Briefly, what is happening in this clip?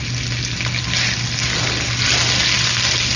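Diced raw chicken sizzling in hot oil in a stainless steel pan.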